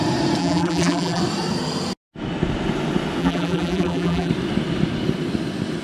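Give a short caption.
Steady roar of a Coleman propane camp stove's burner under a pot of boiling water.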